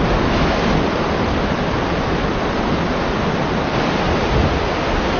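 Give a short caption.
Waterfall: a steady, even rush of falling water on rock, with no breaks or changes.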